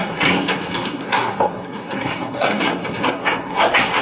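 A wrench working a washer mounting bolt: a string of irregular metal clicks and clinks, several a second, as the tool is set on and turned against the bolt.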